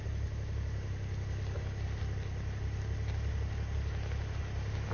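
Snowmobile engine running steadily at a low, even pitch, with a brief knock near the end.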